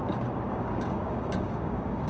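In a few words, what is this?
hand in flour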